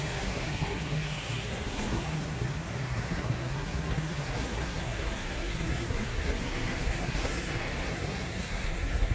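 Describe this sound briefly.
Sea waves washing against a rocky shoreline, a steady wash of noise with wind on the microphone and a low steady hum underneath.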